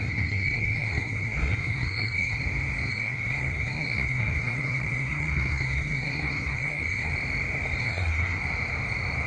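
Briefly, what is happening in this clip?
Evening insect chorus of crickets: a continuous high trill.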